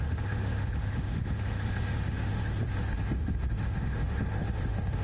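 A steady low engine-like drone with a faint steady whine above it, unchanging throughout.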